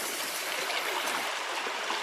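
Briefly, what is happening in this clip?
Shallow river running over stones and a fallen log: a steady rush of flowing water.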